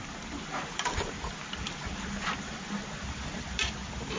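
Two sharp clinks against a metal cooking pot as whole boiled chickens are turned over in it by hand. The first comes about a second in and the louder one near the end.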